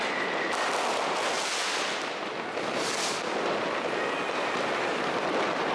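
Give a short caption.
Dense, unbroken barrage of New Year's Eve fireworks and firecrackers going off all around: a near-constant crackle of bangs.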